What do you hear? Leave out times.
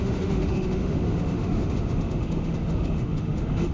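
Husqvarna 125 TX two-stroke engine with an FMF pipe and Akrapovic silencer under way on the road.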